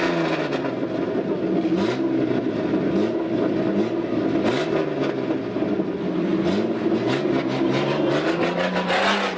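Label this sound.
car engine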